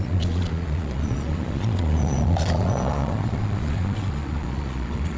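Steady low rumble of road traffic that swells slightly a couple of seconds in, with a sharp plastic click about two and a half seconds in as the chain guide is worked over the motorcycle chain, and a few faint high chirps.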